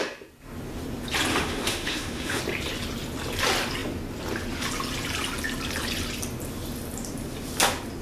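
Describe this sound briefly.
Wet spin mop swishing across a kitchen floor in repeated strokes, with a few sharp knocks, over a steady low hum.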